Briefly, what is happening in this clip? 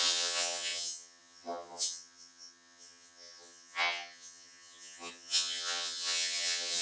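Water running from a bath-and-shower mixer tap through a handheld shower head.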